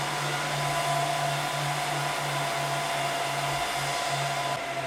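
Dell PowerEdge R710 rack server's cooling fans running fast during the power-on self-test, a steady rushing air noise with a low hum. The hiss eases slightly near the end.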